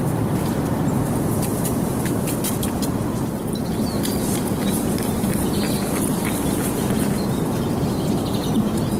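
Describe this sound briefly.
Steady low outdoor background rumble with faint, scattered small ticks; no bird calls are heard.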